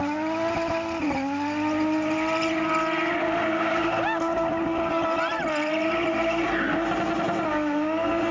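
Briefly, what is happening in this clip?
BMW E30's M20 straight-six engine held at high revs while spinning, with the rear tyres squealing. The revs stay high and steady, and several times they dip briefly and climb straight back.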